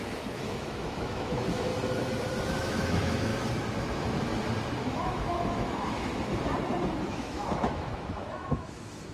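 Odakyu 3000-series electric commuter train pulling out, its cars rolling past with wheel and rail noise and an electric motor whine climbing in pitch as it speeds up. Two short sharp knocks sound about a second apart near the end.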